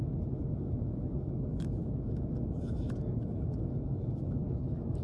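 Steady low drone of a jet airliner's cabin in flight, with a few soft crinkles of a paper snack wrapper being opened about one and a half and two and a half seconds in.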